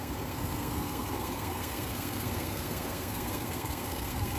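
HEMI V8 engine idling with a misfire. The mechanic puts the misfire down to the engine having gone a long time without running.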